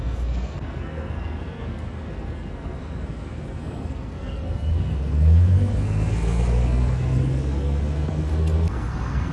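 City street traffic with a steady low rumble; about halfway through, a motor vehicle's engine runs loud close by for a few seconds, then drops away about a second before the end.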